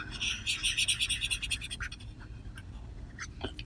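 Crayola felt-tip marker scribbling across paper in rapid short strokes while colouring in a circle, stopping about one and a half seconds in.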